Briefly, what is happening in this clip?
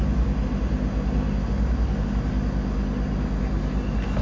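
A steady low hum, with three brief light metallic clinks that ring on for a moment.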